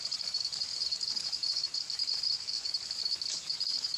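Insects chirring in a steady, high-pitched chorus with a fast pulsing rhythm, and one brief faint click a little past the middle.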